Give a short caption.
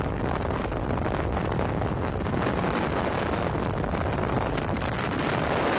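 Loud, steady rush of wind buffeting the microphone during a tandem skydive, typical of freefall.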